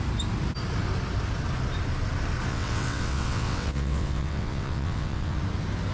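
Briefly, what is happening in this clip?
Busy street traffic, mostly motorbikes and cars passing, heard as a steady low rumble.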